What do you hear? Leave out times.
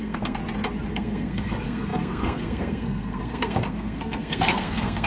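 JCB 3DX backhoe loader's diesel engine running steadily while the backhoe works.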